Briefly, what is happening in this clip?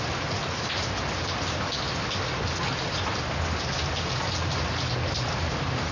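Steady rain falling, an even hiss with many close, distinct drops ticking sharply through it.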